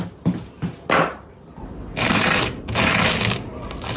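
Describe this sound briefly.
Table knife scraping butter across crisp toast.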